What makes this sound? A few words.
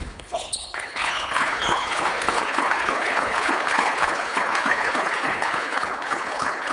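applause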